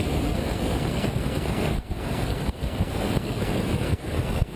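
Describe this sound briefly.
Wind rushing and buffeting over the microphone of a camera on a moving motorcycle, with the motorcycle's engine running steadily underneath.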